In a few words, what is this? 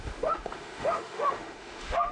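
dog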